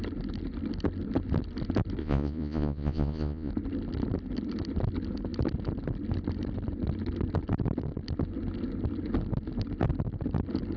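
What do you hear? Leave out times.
A bicycle rattling and jolting over a bumpy grass and dirt track, with wind buffeting the microphone: a steady low rumble broken by frequent sharp clicks and knocks.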